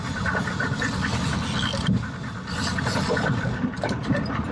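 Fishing reel clicking rapidly as line is wound in, over the steady drone of the boat's motor and water.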